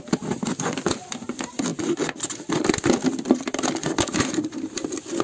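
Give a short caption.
Thin clear plastic drink bottle crackling and crinkling as it is cut into strips and handled, a dense, irregular run of sharp clicks and snaps.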